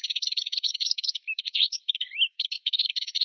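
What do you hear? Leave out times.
Rüppell's warbler singing.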